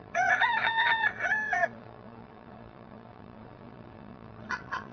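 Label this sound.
chicken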